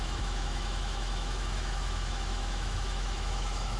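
Honda CR-V's engine idling steadily, a low even hum.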